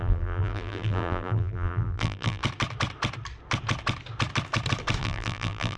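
Airsoft gun firing rapid shots, about six sharp cracks half a second in short strings, starting a little under two and a half seconds in. Before the shooting there is muffled, uneven noise.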